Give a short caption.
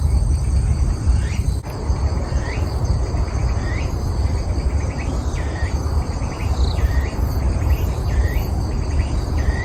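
Crickets and other autumn insects trilling steadily.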